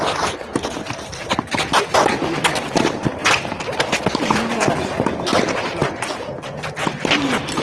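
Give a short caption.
Irregular sharp knocks of tennis balls off rackets and bouncing on the clay court, with players' footsteps and low voices in between.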